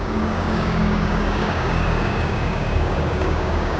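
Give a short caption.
Road traffic going by: motorbikes and cars passing close, the noise swelling as each one goes past.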